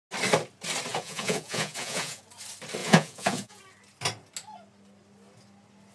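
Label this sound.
kitchen handling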